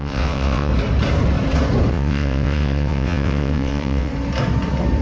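Garbage truck engine running with a heavy low rumble, with irregular clattering over it.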